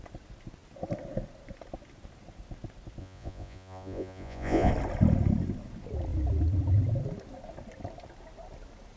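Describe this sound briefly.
Underwater sound picked up through a sport camera's waterproof housing.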